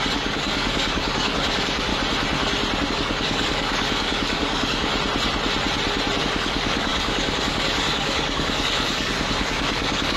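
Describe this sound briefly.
Engine of a homemade mobile circular sawmill running steadily with fast, even pulses while the saw blade cuts planks of waru wood as they are fed through.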